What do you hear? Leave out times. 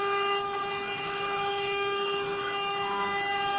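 CNC router spindle running at speed: a steady high-pitched whine held throughout, over a rough hiss.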